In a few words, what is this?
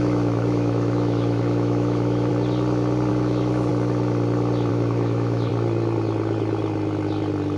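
car engine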